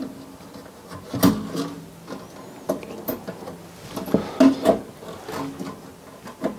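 Light clicks, scrapes and knocks of a plug-in circuit card being handled and slid out of or back into the card cage of a Philips PM5534 pattern generator, several separate knocks with soft rubbing noise between them.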